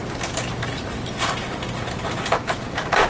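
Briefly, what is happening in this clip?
Scattered small clicks, taps and dry rustles of dried agapanthus seedheads and their stems being handled and pushed into a flower arrangement.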